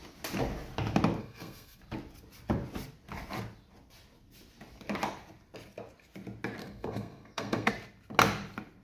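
Plastic wiper cowl panel of a Honda Civic being handled and pressed into place at the base of the windshield: irregular plastic knocks and rustles, the loudest about seven and a half seconds in.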